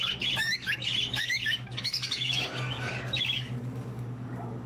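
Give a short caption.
Cockatiel whistling and chattering in many short calls, mixed with the busy chatter of other small parrots in the aviary, over a steady low hum.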